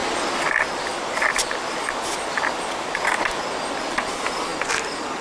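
A child's skateboard rolling slowly on a concrete sidewalk, giving a string of irregular sharp clicks and knocks, about eight in all. Crickets chirp faintly and steadily underneath.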